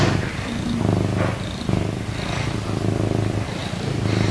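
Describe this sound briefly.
Domestic cat purring while being stroked, the purr swelling and fading with each breath.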